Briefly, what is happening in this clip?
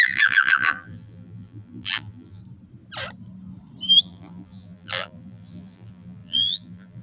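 Grey francolin calling.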